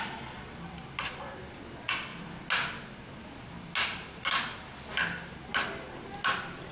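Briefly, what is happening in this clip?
Steel spoon clinking against a square dish while spooning beaten egg over a coated chicken finger.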